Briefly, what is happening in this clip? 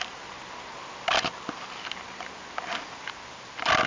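Camera microphone rubbing and knocking against a hoodie's fabric and drawstrings: irregular scrapes, crackles and clicks over a steady hiss.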